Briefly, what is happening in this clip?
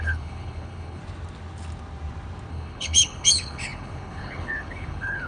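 A bird calling.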